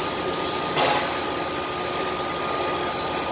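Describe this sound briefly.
CNC router running in its enclosure.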